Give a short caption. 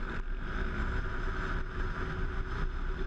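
KTM 450 EXC enduro bike's single-cylinder four-stroke engine under way, heard from the rider's helmet. It revs up and down as the bike speeds along a dirt trail.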